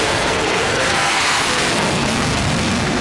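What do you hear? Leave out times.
Twin jet engines of an F/A-18 Hornet at full power during a catapult launch.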